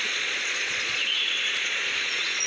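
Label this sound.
birds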